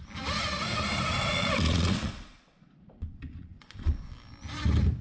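Cordless drill running in two bursts: one of about two seconds that spins up and ends in a brief heavier grind, then a shorter one about four seconds in.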